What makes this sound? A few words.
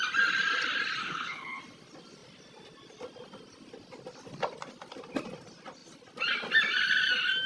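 budgie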